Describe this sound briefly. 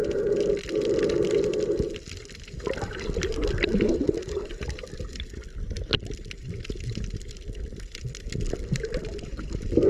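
Muffled underwater sound of a snorkeler breathing through a snorkel.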